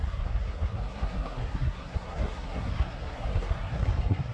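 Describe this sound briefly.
Wind buffeting the microphone in uneven gusts, with waves washing against the shore.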